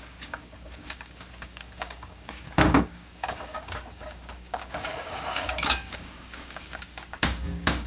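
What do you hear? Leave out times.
Crinkling and crackling of a plastic tarp being handled and pierced to fit metal grommets, with scattered clicks.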